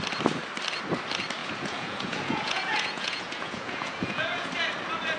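Footfalls of several runners on grass passing close by, with a dull thump right at the start. Spectators' voices call out in the background from about halfway through.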